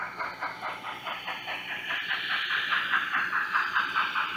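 Steam locomotive chuffing in a steady rhythm, about five chuffs a second, with a hiss that grows louder as it goes.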